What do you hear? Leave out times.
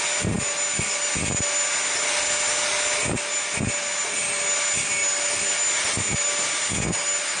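Bosch angle grinder with an abrasive cut-off disc cutting steel: a steady high whine over a harsh grinding hiss, broken by a dozen or so short knocks.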